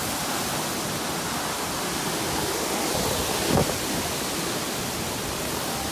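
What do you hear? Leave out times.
Derecho wind and driving rain: a steady, dense rush of storm noise, with gusts buffeting the microphone.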